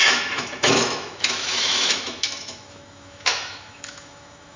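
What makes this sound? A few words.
tools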